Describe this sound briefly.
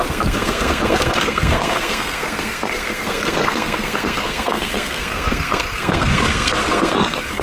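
Mountain bike descending a rough trail at speed: tyres crunching over dirt and rocks, with a constant clatter of many irregular knocks and rattles from the bike.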